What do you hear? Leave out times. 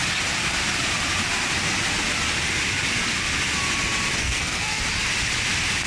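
Steady rush of water from the tiered waterfall cascades, an even hiss with no change through the whole stretch.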